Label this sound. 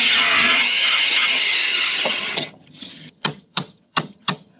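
angle grinder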